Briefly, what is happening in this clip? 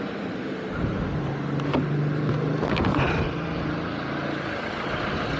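Street traffic.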